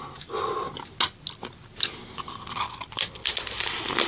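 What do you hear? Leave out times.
Close-up eating of hard corn taco shells: steady chewing with many small crunches, and several louder, sharper crunches from fresh bites spread through.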